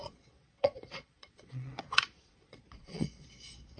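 Clear hard plastic case being handled by hand: scattered light clicks and brief rubbing.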